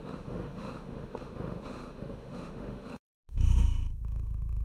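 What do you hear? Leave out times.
Domestic cat purring steadily in an even rhythm, close to the microphone.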